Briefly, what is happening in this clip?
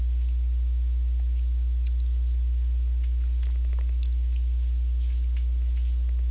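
Steady low electrical mains hum, unchanging throughout, with a few faint ticks.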